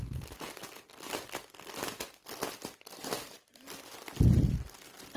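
Plastic packaging crinkling and rustling as it is handled, with a soft low thump about four and a half seconds in.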